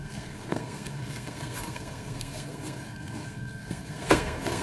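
Rustling of outer clothing being handled and pulled on, with scattered small clicks and a louder swish about four seconds in.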